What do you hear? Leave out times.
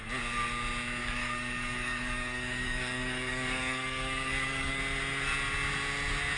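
Derbi Senda moped's engine pulling under acceleration while ridden.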